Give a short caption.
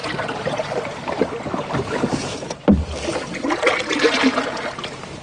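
Wooden canoe paddle sweeping through calm water: soft swishes and drips of the blade.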